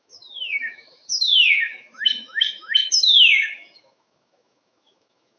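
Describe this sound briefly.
A songbird sings a short phrase of about six quick, steeply falling whistled notes.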